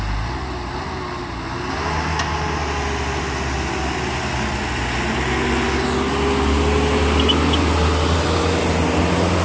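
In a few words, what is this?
truck engine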